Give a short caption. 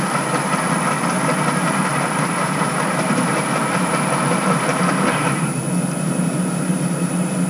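Metal lathe running with a boring bar cutting the bore of an aluminium cylinder block, a steady mechanical hum with the hiss of the cut on top.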